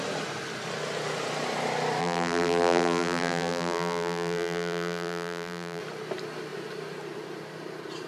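A motor vehicle passing by: its engine and road noise grow louder to a peak about two and a half seconds in, then fade away.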